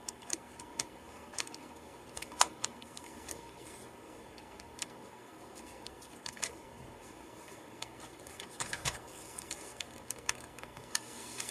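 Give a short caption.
Scattered small, irregular clicks and taps of metal and plastic as the rotary dial and chassis of a Western Electric desk telephone are handled and worked at.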